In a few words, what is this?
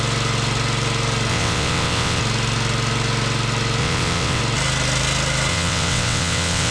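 engine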